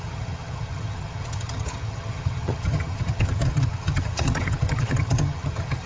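Typing on a computer keyboard: a quick run of keystrokes starting about a second in and lasting about four seconds, over a low steady hum.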